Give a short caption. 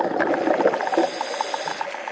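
Underwater scuba breathing through a regulator: slow breaths swelling and fading, with short hissing bursts of exhaled bubbles a few times, over a faint crackle of fine ticks.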